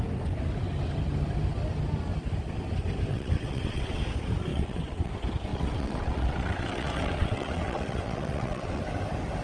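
Street ambience dominated by a motor vehicle engine running steadily nearby with a low rumble. In the second half the rumble gives way to a broader traffic hiss.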